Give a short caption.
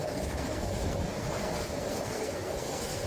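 Train running on the rails, its wheels clattering steadily over the rail joints for the whole stretch.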